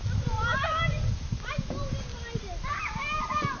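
A young girl's high voice calling out as she plays, distant and thin in an outdoor recording over a low rumble.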